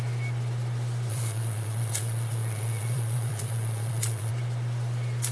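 Sharp little clicks of the Sony Cyber-shot DSC-H300's buttons being pressed while stepping through its shooting modes. The clearest clicks come about one and a half, three and a half and five seconds in. A steady low hum runs underneath and is the loudest sound throughout.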